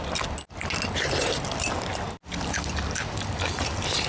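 A man chewing and biting into mouthfuls of mutton close to the microphone, with scattered short mouth clicks. The sound cuts out briefly twice.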